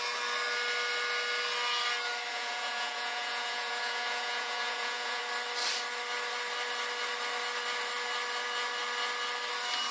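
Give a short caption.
Electric heat gun running steadily: an even hiss of blown air with a few steady whining tones, which shift in pitch a few times as it is held over the work.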